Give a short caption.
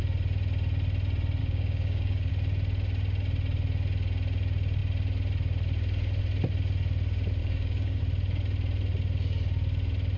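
An engine idling steadily, a low even hum that holds through the whole stretch.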